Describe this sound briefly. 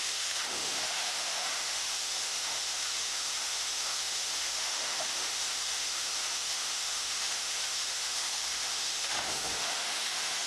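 Steady rush of running water.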